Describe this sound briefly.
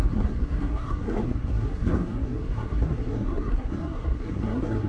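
JR Kobe Line rapid electric train running along the track, a steady low rumble of wheels on rail.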